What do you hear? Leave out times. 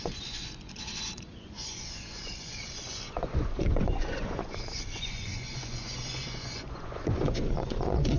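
Spinning reel cranked in spells, with short pauses, while a hooked fish is played on rod and line from a plastic kayak.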